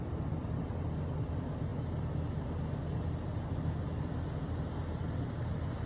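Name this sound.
outdoor noise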